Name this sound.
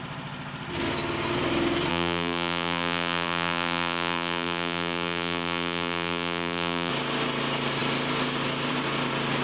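sawmill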